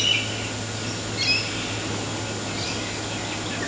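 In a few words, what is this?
birds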